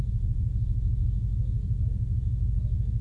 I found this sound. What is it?
BG SaSc Low Bass Pulse Construction Work 01 Jackhammer Distant
Low Bass Pulse Construction Work 01 Jackhammer Distant
Low, Construction, Bass, 01, Work, Jackhammer, Pulse, Distant